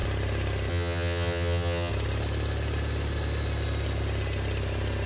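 A tractor engine idling steadily with an even low-pitched running sound, cutting off abruptly just before the end.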